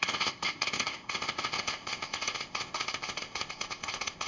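Telegraph key and sounder clicking out Morse code at a fast, uneven dot-and-dash rhythm: a railway telegram being sent by hand.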